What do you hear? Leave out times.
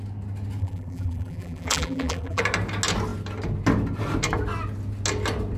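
A steady low hum, with a dozen or so short knocks and scrapes scattered through it.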